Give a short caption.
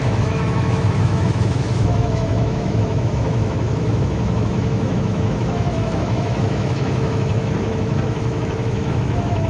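Engine of a 2-ton ride-on double-drum baby roller running at a steady note while it compacts an asphalt patch. Passing cars and motorbikes are mixed in.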